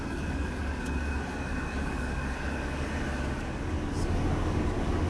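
Steady engine and road drone inside a motorhome's cab while driving at motorway speed, with a brief hiss near the end.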